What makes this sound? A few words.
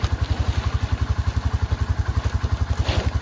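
engine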